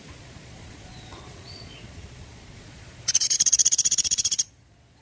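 Caged pygmy woodpecker giving its "tembakan" call: a loud, fast rattling trill of high, even notes at about fifteen a second, lasting just over a second and cutting off abruptly. A few faint high chirps come before it.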